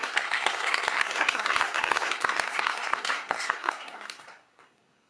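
Audience applauding with many hands clapping at once, dying away about four and a half seconds in.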